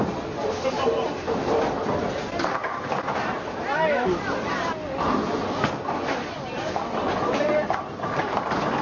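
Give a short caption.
Voices shouting and exclaiming in a bowling alley over a steady din of bowling balls rolling down the lanes and pins clattering.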